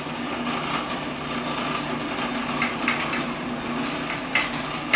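Food processor motor running steadily, blending sunflower seeds and olive oil into sunbutter, with a handful of sharp clicks in the second half.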